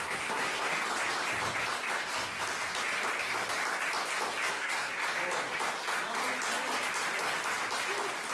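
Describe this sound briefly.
Small audience applauding steadily.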